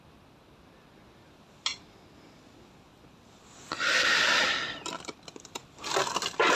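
A single click about one and a half seconds in, then rustling and brushing as hands and a sleeve move a stuffed crocheted doll about on a table, louder in the last two seconds.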